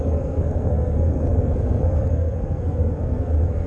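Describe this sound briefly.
Steady wind rumble on a bicycle-mounted action camera's microphone while riding, with road and tyre noise underneath.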